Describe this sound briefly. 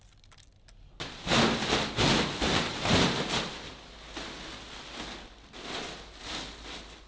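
Potato slices deep-frying in hot oil in a wok, a steady sizzle.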